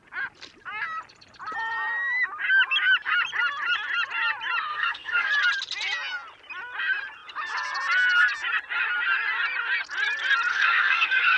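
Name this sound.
waterbird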